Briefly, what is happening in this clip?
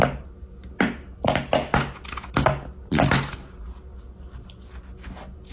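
A silicone spatula and a metal spoon stirring a dry mix of protein powder, oats and nuts in a ceramic baking dish: scattered knocks and scrapes against the dish.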